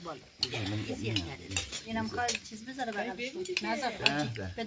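Metal spoons and serving utensils clinking and scraping on china plates as food is dished out, with a man's voice talking over them.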